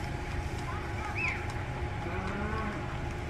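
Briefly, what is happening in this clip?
A herd of cattle mooing, many low calls overlapping into a steady drone, with a few short high chirps above it.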